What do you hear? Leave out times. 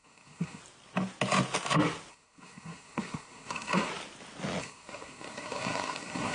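Cat tearing at a cardboard box.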